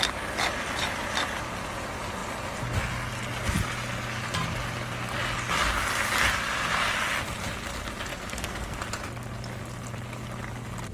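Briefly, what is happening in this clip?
Scattered small clicks and taps over a low steady hum.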